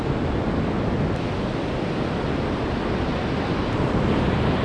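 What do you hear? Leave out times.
Sea surf breaking on a sandy beach: a steady, continuous wash of waves with slow swells in level, with wind rumbling on the microphone underneath.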